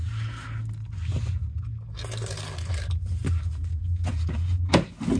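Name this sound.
ratchet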